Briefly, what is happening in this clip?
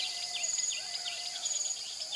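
Natural soundscape of birds calling and trilling over a steady high-pitched insect drone.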